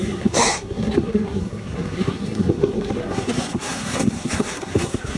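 Landing net being brought in over an inflatable boat: a short rushing splash just under half a second in, then irregular knocks and rubbing as the net and its catch are handled on the boat floor, over steady low wind rumble on the microphone.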